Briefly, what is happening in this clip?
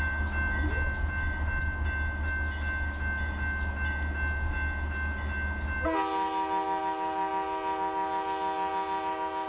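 Diesel locomotive of a slow-moving ballast work train running with a steady low rumble.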